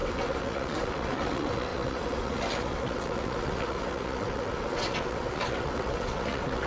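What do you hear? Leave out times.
Small electric motors of radio-controlled construction models running steadily, a constant whine.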